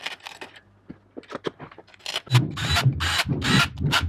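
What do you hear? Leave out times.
Hands handling an IAME X30 kart engine's aluminium crankcase and cylinder studs on a metal workbench.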